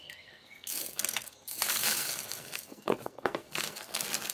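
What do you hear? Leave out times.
Sunflower seeds pouring through a plastic funnel into a plastic bottle, a dense rattling patter of seeds hitting plastic.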